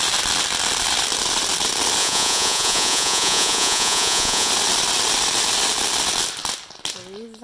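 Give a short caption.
'Amazing' firework fountain by Cutting Edge Fireworks spraying sparks with a loud, steady hiss.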